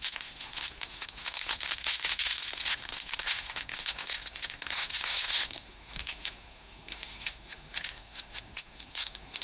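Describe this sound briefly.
Clear plastic lollipop wrappers crinkling and tearing as fingers unwrap them, in three louder spells of crisp rustling with quieter stretches of scattered clicks and taps in between.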